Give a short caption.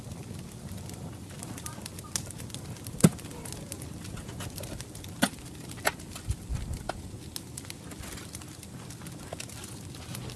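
Scattered sharp clicks and ticks at irregular intervals.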